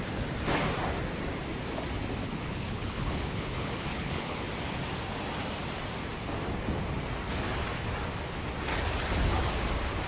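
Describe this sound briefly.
Thunderstorm ambience: a steady rush of rain and wind broken by several sharp thunder cracks.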